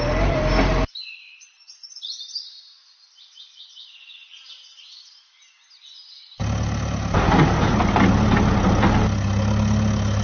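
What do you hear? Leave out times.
Heavy vehicle engine running steadily with irregular clattering.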